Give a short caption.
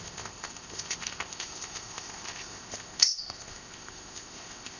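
Scattered metallic clicks, clinks and rattles from handling a vintage Toastmaster 7009 toaster oven and its wire rack.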